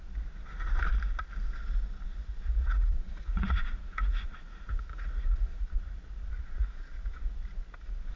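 Skis scraping and shuffling through snow as skiers step along a narrow ridge, with a few sharp clicks of skis and poles on the snow and a steady low wind rumble on the camera microphone.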